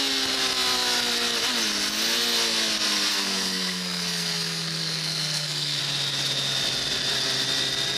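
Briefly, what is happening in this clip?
2006 Kawasaki ZX-10R's inline-four engine at speed on a race track.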